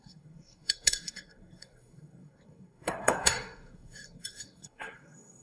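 Light metallic clicks and clinks of bolts being worked out of a metal pole-mount bracket, then a louder clatter about three seconds in as a steel wrench is set down on a wooden workbench.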